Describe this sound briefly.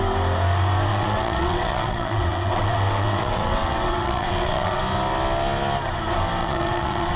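In-car sound of a classic Porsche 911 RSR's air-cooled flat-six at racing speed, the revs climbing and dropping back several times through gear changes and braking, over steady road and wind noise in the stripped cabin.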